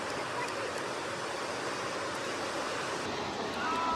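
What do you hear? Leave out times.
Surf breaking and washing up a sandy beach, a steady rush of wave noise.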